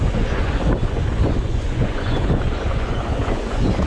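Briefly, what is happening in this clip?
Wind buffeting the microphone, a loud irregular rumble with a steady rushing hiss over it.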